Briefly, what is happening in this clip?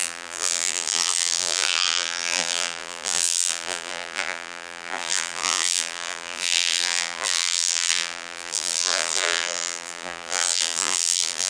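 Handling noise from a vinyl record and its sleeves: a run of short rustles, scrapes and taps.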